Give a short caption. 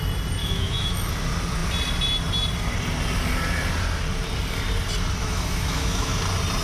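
Steady low rumble of background traffic, with a few short high-pitched tones like distant horns scattered through it.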